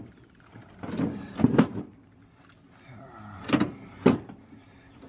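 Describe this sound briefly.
Irregular sharp metallic knocks and clanks from a riding lawn mower's cutting deck being handled and worked on from underneath, each with a short ring. About eight of them, some in quick pairs.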